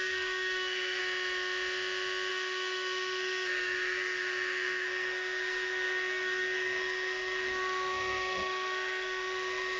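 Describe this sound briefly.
High-speed electric rotary tool running with a bit cutting into wood: a steady, high motor whine at an unchanging pitch, with the rasp of the cut over it.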